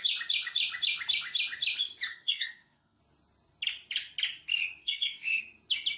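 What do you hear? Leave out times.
Black-crested bulbul (kutilang emas) singing.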